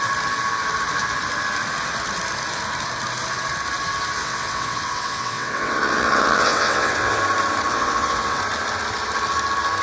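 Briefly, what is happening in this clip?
HO-scale model diesel locomotive's DCC sound decoder playing a diesel prime mover through its small speaker, running steadily with the model's mechanism on the track.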